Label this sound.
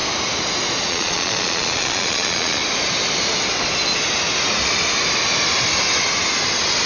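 steam locomotive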